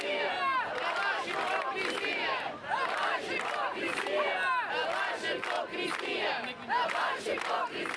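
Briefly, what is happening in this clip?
A large crowd of demonstrators chanting a slogan together in Portuguese. It is loud and continuous, with many voices overlapping and short dips between the repeated phrases.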